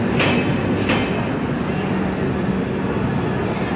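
Steady rumble of a passenger train beside the platform, with two sharp clacks about half a second and a second in, and a faint low hum in the middle.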